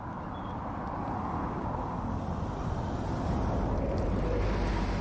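A car passing by: a rush of tyre and engine noise that builds to a peak near the end and then starts to fade.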